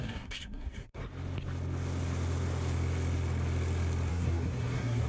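Boat outboard motor running steadily from about a second in, a low even hum with a hiss of wind and water over it. A few sharp knocks come just before it.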